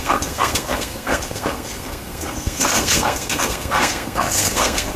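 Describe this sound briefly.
Two bull terriers play-wrestling: dogs panting, with irregular short scuffling sounds.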